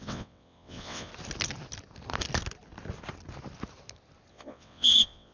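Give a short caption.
Dogs scuffling and running in play on grass, with rustling and footfalls.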